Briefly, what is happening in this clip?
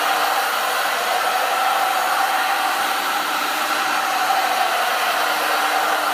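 Electric heat gun blowing steadily, its fan motor running with a faint low hum, as it heats a 1-inch schedule 40 PVC pipe until the plastic goes soft and flimsy enough to press flat into a bow limb.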